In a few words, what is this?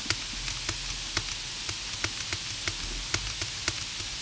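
computer clicks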